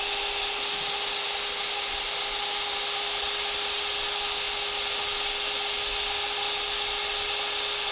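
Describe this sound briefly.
Table saw running steadily, its blade cutting spline slots through the corners of a wooden picture frame held in a spline jig.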